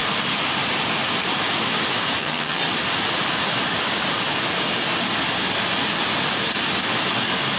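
Steady, even rushing background noise outdoors, with no clear call from the sparrow.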